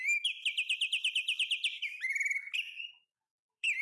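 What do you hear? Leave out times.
White-rumped shama (murai batu) singing loudly.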